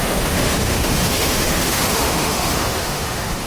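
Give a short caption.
Sea waves washing and breaking in shallow surf, the rush of water swelling and ebbing in surges.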